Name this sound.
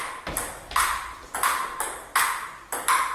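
table tennis ball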